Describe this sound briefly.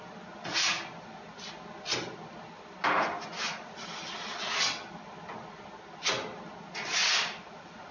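Body filler spreader being swiped over a freshly applied first coat of filler on a steel car fender.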